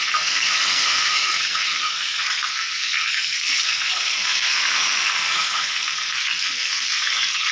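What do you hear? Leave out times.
Kebab patties shallow-frying in hot oil in a pan, giving a steady, loud sizzle.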